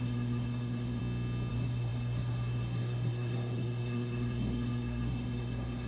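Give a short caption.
Steady low electrical hum with faint hiss, unchanging throughout, with no other sound.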